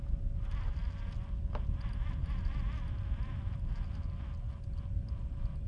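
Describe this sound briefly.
Wind buffeting the microphone on an open boat.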